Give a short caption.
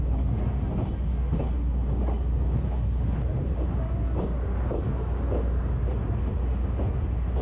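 Kominato Railway Boso Satoyama Torokko trolley train running along the line, heard from the open car: a steady low rumble with irregular clacks and knocks from the wheels on the rails.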